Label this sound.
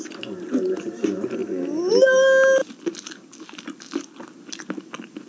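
voice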